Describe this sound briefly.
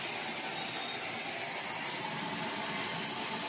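Steam cleaner running with a steady, loud hiss.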